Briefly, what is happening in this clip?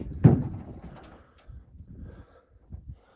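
Footsteps and scuffs on rocky ground while walking around a wreck.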